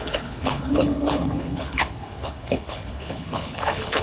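Close-miked chewing of a mouthful of braised fish and rice: short wet mouth smacks and clicks throughout, with a brief low hum about a second in and one sharper click near the end.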